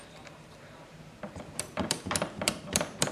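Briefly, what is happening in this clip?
Steel hammer tapping a drill bit held as a punch against a freezer door hinge, driving the hinge pin out.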